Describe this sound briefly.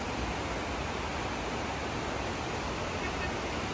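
Heavy rain pouring down, a dense, steady hiss that does not let up.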